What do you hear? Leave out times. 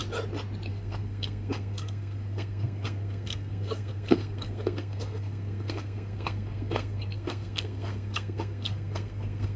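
Close-up eating sounds.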